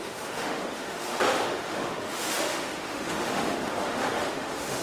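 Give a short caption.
A group of taekwondo students performing a form together: uniforms swishing and snapping with their punches and kicks, and bare feet moving on foam mats.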